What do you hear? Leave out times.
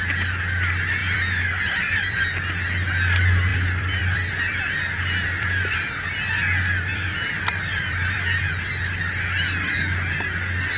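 A large flock of trumpeter swans honking in a dense, continuous chorus of overlapping calls, with a low steady hum underneath.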